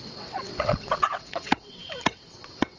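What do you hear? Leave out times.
Heavy cleaver striking through a large magur catfish onto a wooden tree-stump block: a series of sharp knocks at irregular intervals, over a steady high insect buzz and scattered bird calls.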